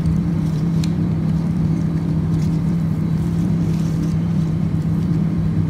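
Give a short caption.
Disposable plastic gloves crinkling as hands roll cookie dough into balls, with a few light ticks as balls are set down on a metal baking tray. A steady low hum runs underneath.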